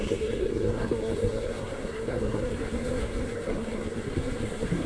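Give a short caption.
Electric go-kart's motor whining under power.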